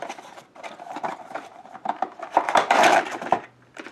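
A small cardboard vinyl-figure box being opened and the figure pulled out in its clear plastic bag: scattered taps and rustles of cardboard and plastic, with a louder spell of plastic crinkling about three seconds in.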